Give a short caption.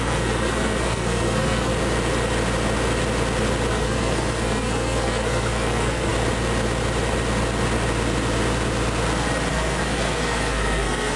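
International Harvester 1066 tractor's turbocharged six-cylinder diesel engine running steadily, its low pitch shifting a few times as engine speed changes, with a thin steady high whine throughout.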